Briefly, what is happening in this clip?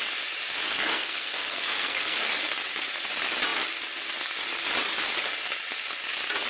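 Potato and cauliflower pieces sizzling in hot oil in a wok, stir-fried with a spatula that scrapes and knocks against the pan.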